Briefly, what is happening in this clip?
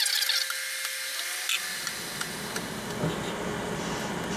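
Microwave oven started: a few sharp clicks and clatters at the door and controls.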